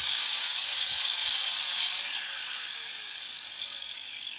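Angle grinder with a diamond blade cutting into a riven concrete paving slab: a loud, gritty, high-pitched grinding over a steady whine, easing off a little about two seconds in.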